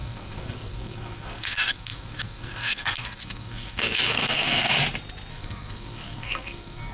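Handling noise on a cluttered workbench: a few small clicks and knocks, then about a second of rustling about four and a half seconds in, over a low steady hiss.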